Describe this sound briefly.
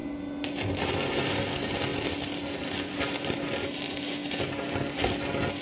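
Stick electrode arc welding on square steel tubing. A welding machine's steady hum with a few sharp clicks.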